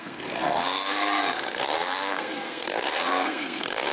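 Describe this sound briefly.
Engine and propeller of a large radio-controlled aerobatic model airplane in flight.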